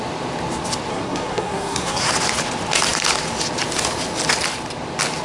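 Baseball cards and their opened paper pack wrapper being handled, with a cluster of sharp clicks and crinkling rustles between about two and five seconds in as cards are picked up and set down on a wooden table. A steady low hum runs underneath.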